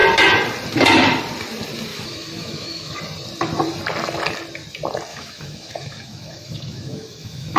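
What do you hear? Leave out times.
Sugar syrup boiling hard in an aluminium pot with chhena balls (rasgulla) cooking in it, a steady bubbling. A few clatters of metal pot or utensil break in.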